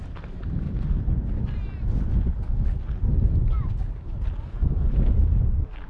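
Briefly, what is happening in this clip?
Footsteps on gravel, with gusts of wind rumbling on the microphone.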